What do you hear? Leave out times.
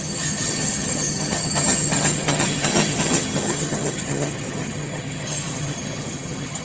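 Freight cars (covered hoppers and autoracks) rolling past on steel wheels.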